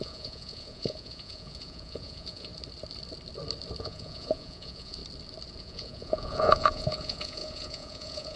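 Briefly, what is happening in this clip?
Underwater sound picked up by a camera on a speargun during a freedive.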